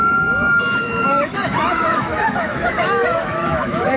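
A rider screaming on an upside-down amusement ride: one long, high scream held for about the first second and a half, then several riders screaming and shouting over each other.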